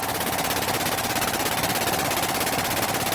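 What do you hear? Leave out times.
A river boat's engine running loudly and steadily under way, a fast, even chugging with a constant tone over it.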